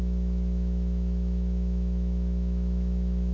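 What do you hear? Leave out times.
Steady low electrical hum with a buzz of evenly spaced overtones, unchanging throughout.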